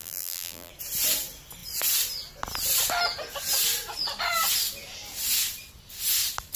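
Straw broom sweeping a concrete floor in regular swishing strokes, a little over one a second. Hens cluck now and then, and a few sharp clicks come in the middle and near the end.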